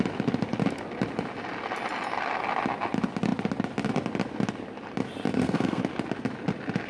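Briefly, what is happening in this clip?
Kerala temple-festival fireworks (vedikkettu) in a massive barrage: loud explosions following one another so fast that they merge into an almost unbroken, rapid crackling and banging.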